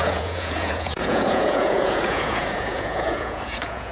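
Skateboard wheels rolling over a concrete skatepark, a steady rumble that swells about a second in, then a sharp clack right at the end.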